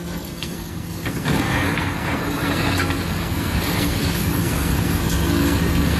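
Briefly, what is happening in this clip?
Large Komatsu hydraulic excavator's diesel engine running steadily under load while it loads rock into a dump truck.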